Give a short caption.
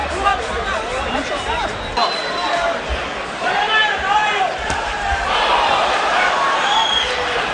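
Boxing arena crowd noise with voices over it, changing abruptly several times where short fight clips are cut together.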